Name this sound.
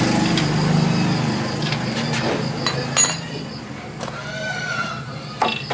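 tool clinks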